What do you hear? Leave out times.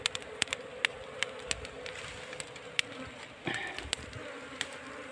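A clustered swarm of honey bees buzzing in a steady, dense hum, with sharp clicks scattered through it.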